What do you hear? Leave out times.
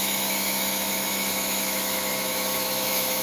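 Pressure washer running steadily, its motor and pump giving an even hum of several steady tones under the hiss of the foam cannon spraying soapy foam.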